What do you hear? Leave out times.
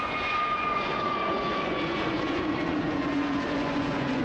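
Airbus A320neo jet airliner's two turbofan engines at takeoff thrust as it lifts off and climbs away: a loud rumble with whining tones that slowly fall in pitch as it passes.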